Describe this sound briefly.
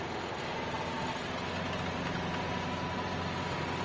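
Daedong tractor's diesel engine running steadily under load while driving a PTO rotary tiller whose blades churn through the soil, with a steady mechanical whine over the engine note.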